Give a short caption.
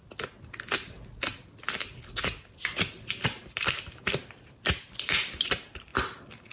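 Slime being squeezed and kneaded by hand: a dense run of sticky clicks and pops.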